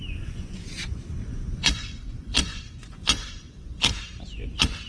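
Sledgehammer driving a metal stake into the ground: five sharp blows with a metallic ring, about three quarters of a second apart, starting about two seconds in.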